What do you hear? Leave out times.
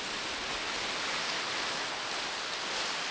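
Plastic tarpaulin rustling and crinkling as it is pulled and handled over a wooden pole frame.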